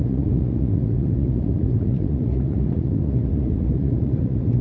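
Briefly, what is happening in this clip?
Steady low rumble and rush of a jet airliner's engines and airflow, heard inside the passenger cabin while descending through cloud.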